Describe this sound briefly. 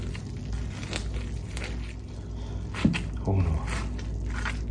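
Scattered crunches and a few sharp clicks as a metal spatula and fingers work at the crisp baked-cheese crust of cannelloni in a stainless steel pan.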